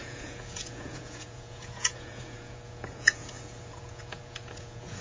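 Light clicks and taps of small metal carburetor parts being handled as the electric choke housing is fitted to a Carter AFB carburetor, with two sharper clicks about two and three seconds in, over a low steady hum.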